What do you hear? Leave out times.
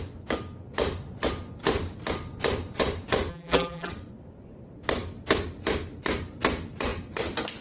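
Hammer blows on steel parts of a Dana 35 axle.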